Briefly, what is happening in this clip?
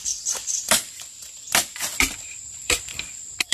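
Firewood being broken up.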